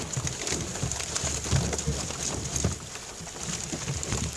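Wet splashing and pattering of water in a small fishing boat, with scattered clicks and irregular dull thumps as the catch and net are handled.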